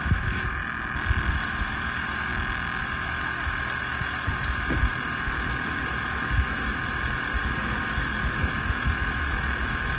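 Steady hum of a boat motor, a few even tones held throughout, under an uneven low rumble of wind on the microphone.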